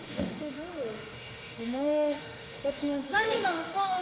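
Cloth wiping a glass window pane: rubbing with a few squeaks that bend up and down in pitch, the longest near the end.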